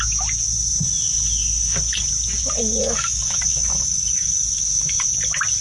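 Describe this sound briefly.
Steady high-pitched drone of insects over a low rumble, with scattered small clicks and splashes of water as catfish and pangasius shift in a shallow plastic tub.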